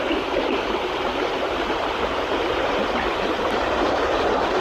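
Chalk-stream river water flowing steadily, an even rushing ripple that gets slightly louder towards the end.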